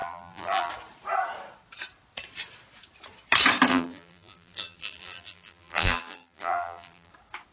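Metal clanks and knocks from work on the tractor: a ringing clink, a heavy knock, then a sharp, loudest metallic bang about two-thirds of the way through. A dog barks four short times between them.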